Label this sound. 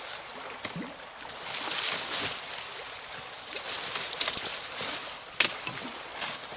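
rain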